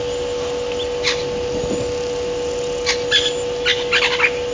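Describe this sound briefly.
Brown-headed parrot calling: rapid series of harsh, shrill squawking notes in bouts.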